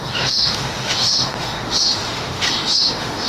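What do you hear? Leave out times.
A bird chirping over and over.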